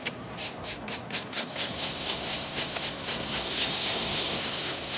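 Handheld trigger spray bottle spritzing apple cider vinegar onto a brisket on the smoker grate: a rapid run of short hissing squirts, about six a second, that merge into a longer, louder spray around four seconds in, then a few more single squirts near the end.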